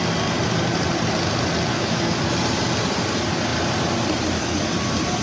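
Several robot vacuum cleaners running together on a concrete floor, a steady whirring hum of their fans and brushes. A single sharp click sounds about four seconds in.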